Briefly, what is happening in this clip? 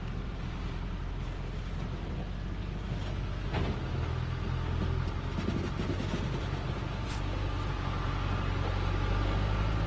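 Dongfeng truck's diesel engine running under a heavy log load as it crawls through a rocky stream.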